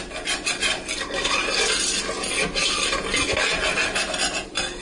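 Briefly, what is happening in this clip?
Spoon stirring and scraping around the inside of a stainless steel pot in quick, repeated strokes, with a faint sizzle.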